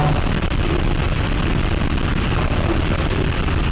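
Loud, steady low rumbling noise from a faulty recording microphone, filling the pause without any speech.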